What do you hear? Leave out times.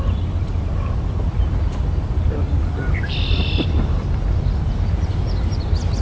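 Marsh birdsong.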